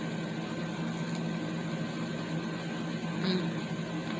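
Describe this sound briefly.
A steady low machine hum, such as a fan or appliance motor, with a few faint soft clicks of chewing as she eats a bite of pizza.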